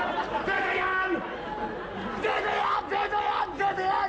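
Soundtrack of a 1980s TV sitcom clip: several people shouting and talking over one another, with laughter about a second in.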